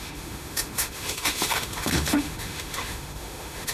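A few faint snips and rustles: small scissors trimming thread ends and a fabric paper page being handled.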